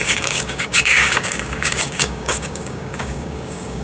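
Paper pages of a CD lyric booklet rustling as they are handled and turned: a run of crisp rustles and ticks over the first two and a half seconds, loudest about a second in.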